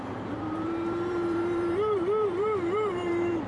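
Steady road and engine noise inside a moving car's cabin. About half a second in, a voice holds one sung note for about three seconds, ending in four even wavers.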